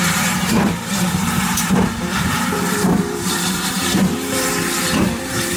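GWR Manor class two-cylinder 4-6-0 steam locomotive 'Dinmore Manor' working slowly past, giving five exhaust chuffs about a second apart over a steady hiss of steam.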